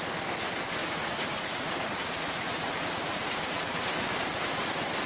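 Steady rain falling on a puddled street, an even hiss of drops splashing into standing water.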